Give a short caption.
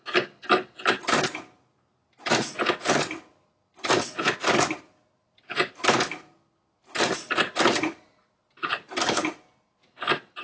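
HP 7475A pen plotter's pen carousel and pen arm at work, turning the carousel and picking up and stowing pens.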